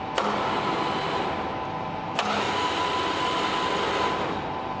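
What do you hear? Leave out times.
Ernault Somua Cholet 550 lathe running with a steady whine.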